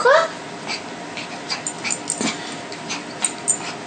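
Pembroke Welsh Corgi puppy yipping twice at its reflection right at the start, two short rising yaps. Light scattered clicks and taps follow as it moves about.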